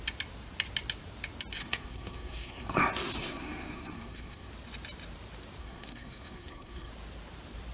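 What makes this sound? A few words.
clicks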